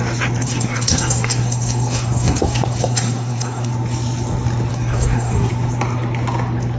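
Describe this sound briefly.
A dog at play with a rope toy, faint, over a steady low hum.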